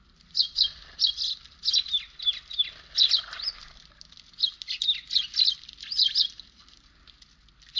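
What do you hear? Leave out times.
Sparrows and finches at a seed feeder chirping.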